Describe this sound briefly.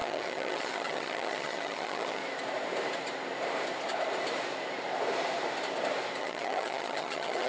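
JR Shikoku 2000-series diesel tilting express running at speed, heard from the driving cab: a steady running rumble of wheels on rail with engine drone, with faint, irregular clicks of rail clatter.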